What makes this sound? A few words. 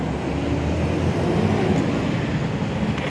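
vehicle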